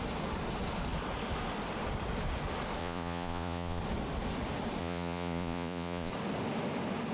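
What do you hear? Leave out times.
Steady wash of sea surf with wind buffeting the microphone in low, gusty rumbles.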